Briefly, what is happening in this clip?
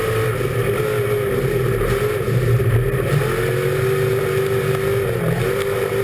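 Dirt-track race car engine at racing speed, heard from inside the cockpit. It runs hard and loud.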